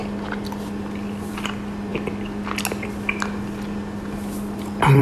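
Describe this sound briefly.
Close-up mouth sounds of someone chewing raw honeycomb.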